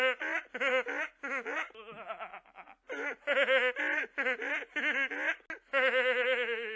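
A teenage boy laughing hysterically: a high-pitched laugh whose pitch wavers rapidly, coming in repeated bursts with short gasping gaps and one longer unbroken bout near the end.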